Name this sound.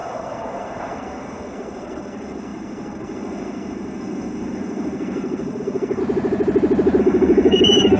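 police siren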